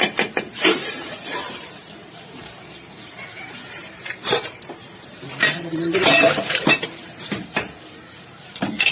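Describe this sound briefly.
Metal kitchen utensils and pots clinking and knocking.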